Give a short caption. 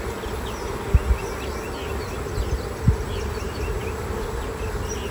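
Honey bees buzzing as a steady hum over an opened hive.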